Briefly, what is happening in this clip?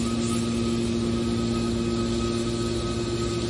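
Hydraulic metal baler running: its electric motor and hydraulic pump give a loud, steady hum with several constant tones.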